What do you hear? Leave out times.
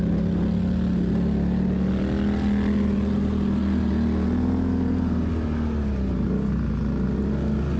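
ATV engine running under changing throttle, its pitch rising and falling.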